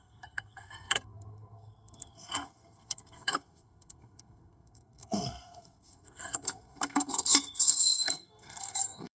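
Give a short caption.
Metal hand tools and engine parts being handled: scattered sharp clicks and clinks.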